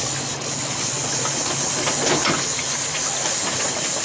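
Steady wind and water noise on an open boat, with one sharp knock about halfway through.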